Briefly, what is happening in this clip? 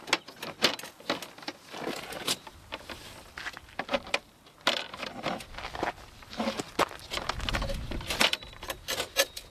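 Clattering and clicking of a folding camp table being put together: hinged tabletop panels unfolded and knocked into place on its metal frame, in many irregular sharp clicks and knocks.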